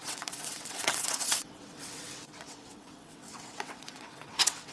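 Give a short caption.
Nitrile-gloved hands handling and opening a cardboard box and its paper packaging: scattered taps and clicks with short bursts of paper and card rustling.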